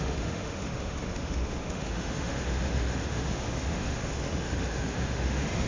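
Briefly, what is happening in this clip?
Truck engine running as the truck drives through a parking structure.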